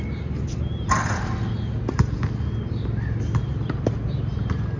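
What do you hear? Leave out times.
Scattered sharp knocks at irregular intervals over a steady low hum.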